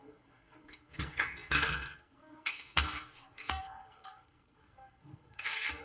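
Stainless steel colander and serving spoon clattering and scraping against a steel cooking pot as boiled rice is spooned and tipped in, in three short bursts of metal clatter.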